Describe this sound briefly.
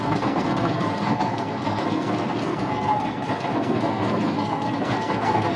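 1904 Fowler road locomotive's steam engine running, heard from the footplate, with the steady clatter of its motion and gearing.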